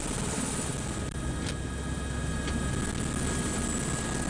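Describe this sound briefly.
Helicopter engine and rotor running steadily, heard from inside the cabin, with a constant high whine over the rotor noise.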